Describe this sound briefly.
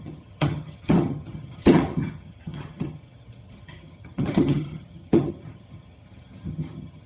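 White kitchen wall cabinet knocking and bumping against the wall as it is lifted and worked onto its hanging brackets: a long run of irregular knocks and thumps.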